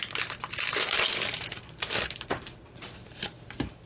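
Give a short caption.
Foil wrapper of a Pokémon Team Up booster pack crinkling and tearing as the pack is ripped open.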